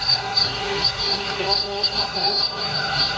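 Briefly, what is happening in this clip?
CNC wood-carving router spindle running as its thin bit carves a relief pattern into a wooden door panel: a steady whine with an uneven cutting noise from the bit in the wood.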